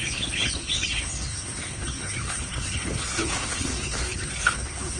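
A bird calling with a quick run of short, high, falling notes in the first second or so, over faint outdoor background noise. A single soft tick comes near the end.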